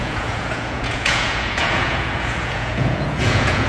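A single sharp thud about a second in, over steady low rumbling background noise.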